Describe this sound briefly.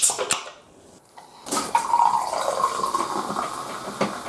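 A can of carbonated chu-hi (Kirin Hyoketsu) is cracked open with a short hiss.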